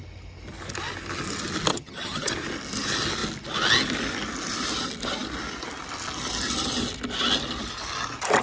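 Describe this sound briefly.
Scraping and rustling of objects being handled and pushed over a rough surface.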